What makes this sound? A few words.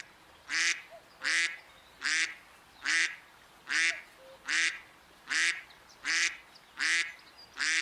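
duck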